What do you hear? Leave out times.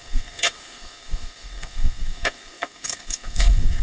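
Screwdriver tightening the four CPU heatsink screws on an HP Compaq dc7800 Ultra Slim Desktop.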